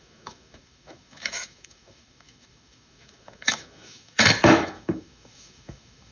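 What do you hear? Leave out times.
A plastic security camera being handled: a few faint clicks and rustles.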